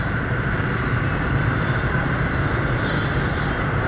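Steady low rumble of dense motorbike traffic crawling in a jam, many scooter engines running at low speed close around.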